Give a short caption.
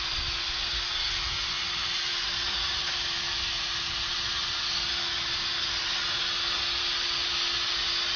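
Cordless drill spinning a polishing pad against a plastic headlight lens.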